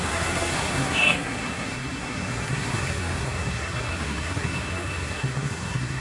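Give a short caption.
Steady low rumble of background traffic noise.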